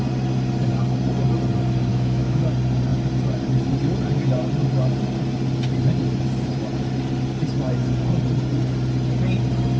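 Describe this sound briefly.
Fendt 311 Vario tractor's four-cylinder diesel engine running steadily under load, heard from inside the cab, a constant drone.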